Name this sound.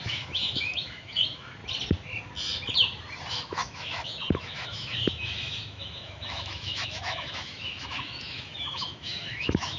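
vegetable cutting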